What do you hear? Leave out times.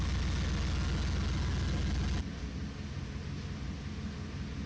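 Pontiac Firebird's LT1 V8 running at a steady idle.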